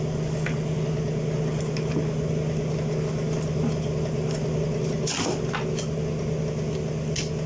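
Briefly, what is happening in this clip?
A few faint clicks and knocks from hands handling a TV's circuit board and its wiring.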